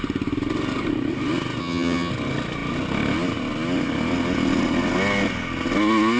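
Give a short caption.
2005 Kawasaki KX125 two-stroke single-cylinder dirt bike engine with an FMF shorty silencer, revving up and down with the throttle.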